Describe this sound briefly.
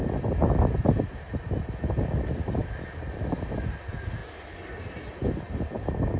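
Freight train of tank cars rolling slowly past.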